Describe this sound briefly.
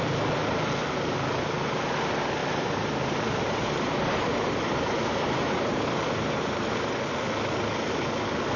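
Rescue helicopter hovering close overhead: loud, steady rotor and turbine noise.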